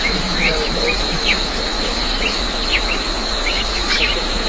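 Bush ambience: a steady, high insect drone like crickets, with short chirps scattered through it every half second or so, over a faint low hum.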